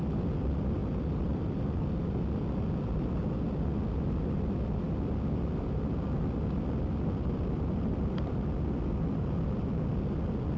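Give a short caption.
Steady cabin roar inside an Airbus A319-111 in flight: engine and airflow noise from its CFM56 turbofans, heard from a window seat over the wing.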